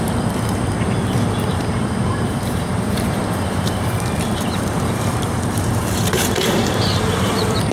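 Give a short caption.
A BMX bike ridden along a narrow concrete curb.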